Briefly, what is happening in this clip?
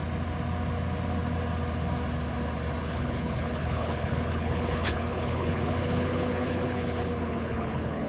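A Claas Jaguar forage harvester and a tractor running together while the harvester chops maize for silage: a steady, loud engine drone with a low hum.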